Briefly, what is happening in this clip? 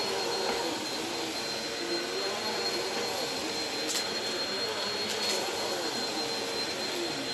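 Bagless cyclone vacuum cleaner running over a shag rug, a steady high whine over its airflow noise, the motor's pitch wavering as the head is pushed back and forth. Two or three sharp ticks of grit being sucked up come late on.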